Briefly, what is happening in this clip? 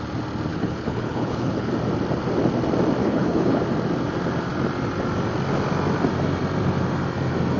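Ducati Monster's V-twin engine running at highway cruising speed, with wind noise rushing over the helmet-camera microphone.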